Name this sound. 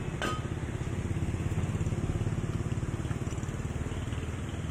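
electric motor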